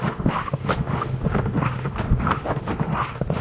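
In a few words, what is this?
boat handling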